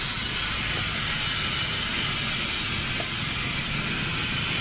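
Steady hissing noise over a low rumble, with a faint click about every two and a half seconds.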